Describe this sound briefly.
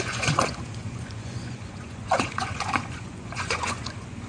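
A small dog pawing at pool water on a submerged step, making runs of quick splashes broken by short pauses, over a steady low hum.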